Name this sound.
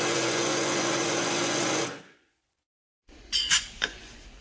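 scroll saw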